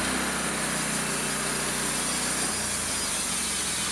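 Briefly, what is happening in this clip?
Wood-Mizer LX150 portable band sawmill running under load, its gas engine steady while the band blade saws through a cherry log.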